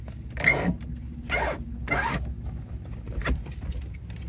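A camper window shade being slid open by hand in three short sliding strokes, then a lighter one.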